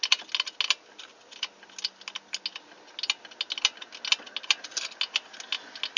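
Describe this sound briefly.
Irregular sharp metallic clicks and rattles of a wrench working the 22 mm nut off the control arm's ball joint, with a 6 mm Allen key holding the stud, coming in quick clusters.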